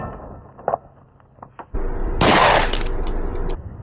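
SIG Sauer P220 Legion 10mm pistol firing at steel targets. A struck steel plate's ring dies away at the start, and about two and a half seconds in comes another sharp, loud shot.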